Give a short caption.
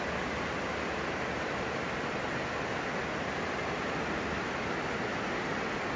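Very heavy rain falling on a greenhouse roof, a steady, unbroken hiss.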